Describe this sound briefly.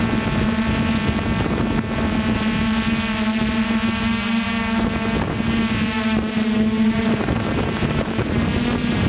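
DJI Flame Wheel F450 quadcopter's brushless motors and propellers buzzing in flight: a steady hum that shifts slightly in pitch, with wind noise on the microphone.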